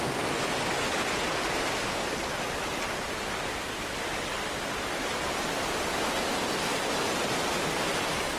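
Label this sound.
ocean waves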